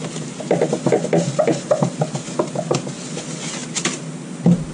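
A dry-erase whiteboard wiped with a cloth: a quick run of short rubbing strokes for a couple of seconds, then a single knock near the end.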